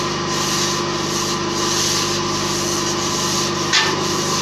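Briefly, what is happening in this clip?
Hand scraping and rubbing across a perforated metal table top, a steady scratchy sound with a few sharp knocks. A running machine hums steadily underneath.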